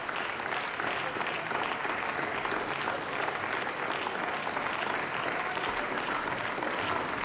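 Steady applause from many people clapping.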